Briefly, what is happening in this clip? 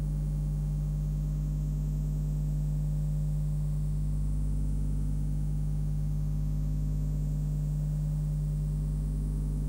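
Steady electrical mains hum, a low buzz of several tones over a faint hiss, with no other sound.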